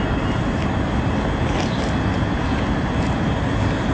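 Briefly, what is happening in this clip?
A Class 450 Desiro third-rail electric multiple unit standing at the platform with a steady low rumble and hum, plus faint high electric tones.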